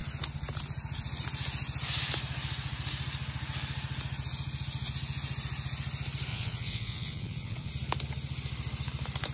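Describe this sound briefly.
Pressurised herbicide spray hissing steadily from the nozzle of a hand-held spray lance, over a steady low hum from the sprayer's small petrol engine and pump.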